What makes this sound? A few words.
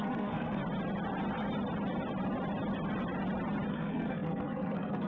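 crowd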